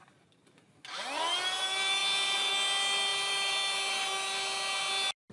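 Small handheld battery-powered air pump starting up about half a second in, its motor whine rising quickly in pitch, then running at a steady high whine until it cuts off suddenly near the end. A few faint clicks come before it starts.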